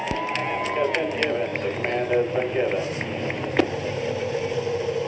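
A grid of Honda V8-engined IndyCars starting up: engines firing and revving, with crowd cheering. From about three and a half seconds in, a steady engine note holds.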